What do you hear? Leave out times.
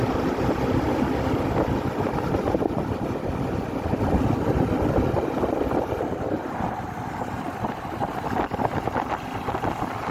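Yamaha motorcycle engine running steadily while the bike is ridden along the road, with wind rushing past.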